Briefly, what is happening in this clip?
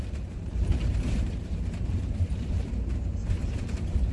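Intercity bus under way, heard from inside the cabin: a steady low rumble of engine and road noise.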